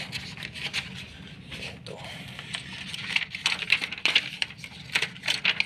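Papers rustling in a hand, with short clicks and rattles as a key card goes into a door's key-card lock and the lever handle is worked, over a steady low hum. The clicks come thickest in the second half.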